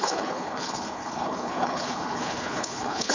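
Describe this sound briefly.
Glory hole burner and blower running with a steady rush, with a few sharp clinks of the blowpipe and metal hand tools.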